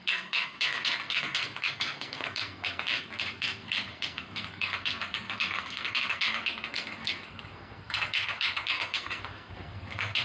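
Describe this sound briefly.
Aerosol spray-paint can being shaken, its mixing ball rattling in fast runs of sharp clicks with a couple of short pauses.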